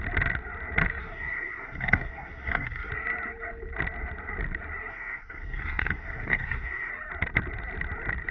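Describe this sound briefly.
A rowing eight moving through the water, heard from its bow: a steady wash of water along the hull.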